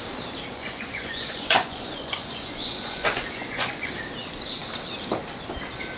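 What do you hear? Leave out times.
Japanese white-eye of the Izu Islands race bathing in a shallow puddle: short splashes and wing-flutters in the water at irregular intervals. Thin, high bird calls come in now and then.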